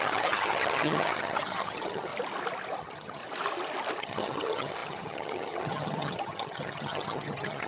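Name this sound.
lake waves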